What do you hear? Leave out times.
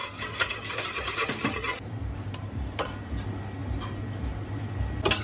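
Wire balloon whisk beating egg yolk in a stainless steel bowl.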